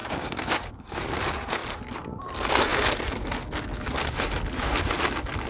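Chicken feed being scooped out of a feed sack, with the bag crinkling and rustling and the pellets rattling, in uneven bursts that die down near the end.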